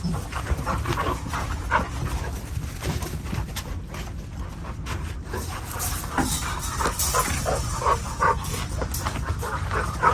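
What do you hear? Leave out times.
American bully puppies making dog sounds, while the wire panels of a folding metal exercise pen rattle and clank as it is handled and moved.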